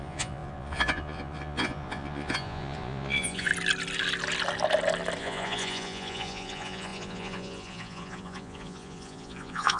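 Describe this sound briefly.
Cap of an insulated bottle twisted open with a few clicks.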